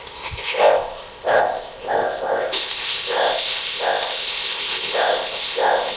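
Shallots, chili and belacan (shrimp paste) dropping into hot cooking oil, which starts sizzling abruptly about two and a half seconds in and keeps sizzling steadily. A dog barks repeatedly, in short barks about every half-second to second.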